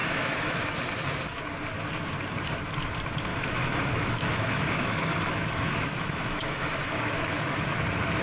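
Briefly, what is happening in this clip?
Mountain bike riding a dirt trail.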